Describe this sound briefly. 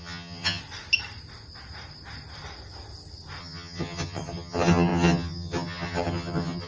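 Portable embroidery machine under test.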